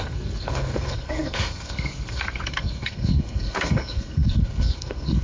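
Irregular splashing, clicks and clatter of shallow pond water and plastic trays as red claw crayfish are scooped and handled, over a low rumble from the handheld microphone.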